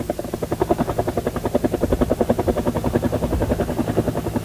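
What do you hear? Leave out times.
A cat purring close up, a rapid even pulsing that slowly fades away.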